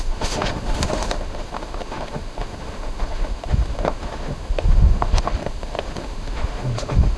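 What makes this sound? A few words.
footsteps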